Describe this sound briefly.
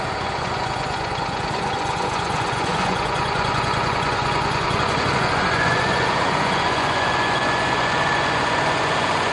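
Wood-Mizer bandmill running under power: the saw head's engine drones steadily while the band blade cuts along a flitch, with a steady high whine.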